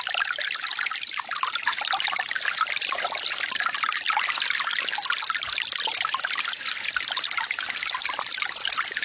Soundscapes > Nature
Small snow melt rivulet entering beaver pond, Beaver Flats west of Bragg Creek, Alberta. April 4, 2025. 1200 MDT
Recorded April 4, 2025 1200 MDT at Beaver Flats Ponds west of Bragg Creek Alberta. Small snow melt trickle entering beaver pond. 15° C, sunny, low winds. Recorded with Rode NTG5 supercardoid shotgun microphone in Movo blimp on pole, deadcat wind protection. Mono. Low cut 100 Hz, normalization, content cuts, and fades in/out in Izotope RX10. Thankyou!
babbling, brook, creek, gurgle, trickle